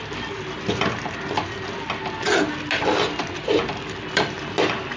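Metal spoon stirring thick cooked red gram dal with ridge gourd in a metal pot, scraping and clinking against the pot's sides several times at irregular moments.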